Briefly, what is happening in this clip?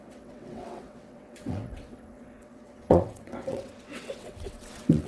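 Handling noises.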